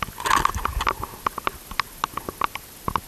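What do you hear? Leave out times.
Underwater sound on a scuba dive.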